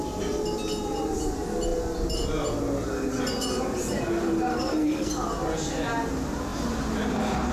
Haifa, Israel - Haifa bombed by Hizbullah
Recording in Haifa from the balcony on a summer's day of war sirens and bombs launched from the Hizbullah in Lebanon